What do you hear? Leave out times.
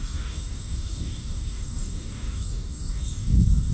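Streamside outdoor ambience.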